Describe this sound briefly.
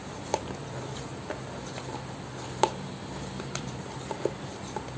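Dough being kneaded by hand on a round wooden rolling board: a handful of faint, scattered taps and knocks.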